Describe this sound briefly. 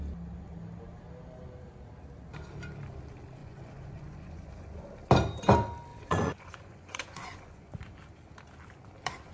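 Spaghetti being stirred and tossed in a wide aluminium pan of tomato sauce: a utensil scrapes and clinks against the metal pan while the sauce sizzles.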